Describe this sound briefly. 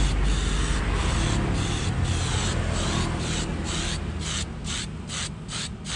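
Aerosol spray-paint can hissing as black paint is sprayed onto a subwoofer box.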